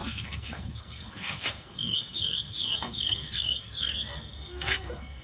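A bird calling in the background, a run of six quick high notes that each dip and rise, about two a second, starting about one and a half seconds in. There are also a few brief scratchy noises, one near the start, one a little before the calls and one about four and a half seconds in.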